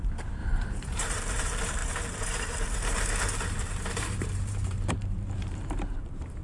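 Keys jangling and small clicks as a motorcycle's hard saddlebag latch is unlocked and worked, with one sharp click a little after four and a half seconds in. A loud rushing noise runs for about three seconds, starting about a second in.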